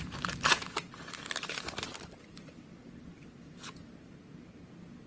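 Foil wrapper of a Pokémon trading card booster pack being torn open and crinkled. The pack is stiff and hard to open. The crackling tearing is loudest in the first second and dies away after about two seconds, leaving only faint handling of the cards.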